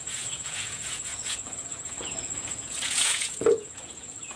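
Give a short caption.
Wet cloth scrubbing and wiping the metal housing and pulley of a soybean grinder, with water splashing and dripping.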